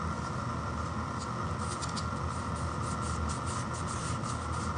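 Fingers rubbing and sliding over a frozen ice cream pint container as it is turned in the hands: a run of short, scratchy rubs from about one and a half seconds in, over a steady background hum.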